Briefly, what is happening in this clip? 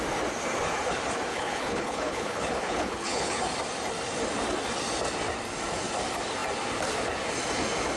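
A JR 211 series electric multiple unit rolling past at close range: a loud, steady rumble of wheels on rail.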